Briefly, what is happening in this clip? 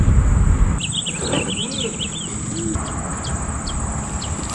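Spinning reel being cranked as line is wound in, under a low rumble of wind and handling noise.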